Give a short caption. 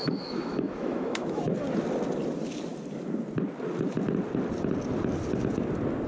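Dry brush and leaves crackling and rustling close to the microphone.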